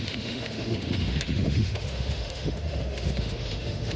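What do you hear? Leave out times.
Bicycle riding along a dirt trail: wind rumbling on the microphone and tyres rolling and crackling over the dirt.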